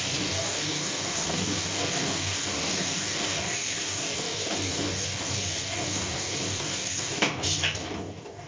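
Eggs boiling in a stainless steel pot of water at a rolling boil: a steady bubbling hiss. Near the end it gives way to a few sharp clicks.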